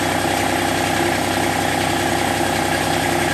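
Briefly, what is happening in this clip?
Massey Ferguson GC1723E tractor's three-cylinder diesel engine idling steadily.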